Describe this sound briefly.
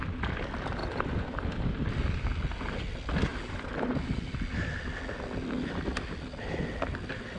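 Wind buffeting the microphone of a mountain bike's camera, with the rattle and knocking of the bike rolling over a rocky dirt singletrack.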